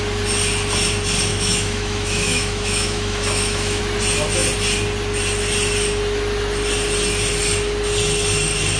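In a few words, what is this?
metal scraping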